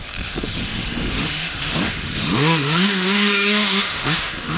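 Dirt bike engine revving up and down, held at a high steady rev for over a second near the middle, then dropping and climbing again near the end.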